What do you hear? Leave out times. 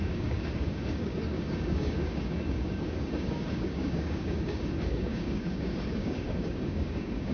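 Tank cars of a freight train rolling past at steady speed: a continuous rumble of steel wheels on rail with faint high ringing tones from the wheels.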